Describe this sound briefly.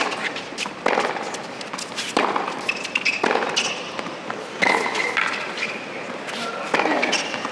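Tennis rally on a hard court.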